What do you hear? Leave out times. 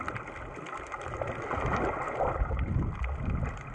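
Muffled underwater water noise picked up by a camera in its waterproof housing.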